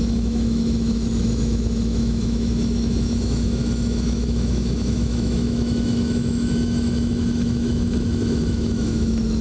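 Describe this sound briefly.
Cabin noise of a Boeing 717-200 on final approach, heard beside its rear-mounted Rolls-Royce BR715 turbofan: a loud, steady drone with a deep rumble and a low hum. Over it runs a high fan whine that drifts slowly up and down in pitch as the engine thrust is adjusted.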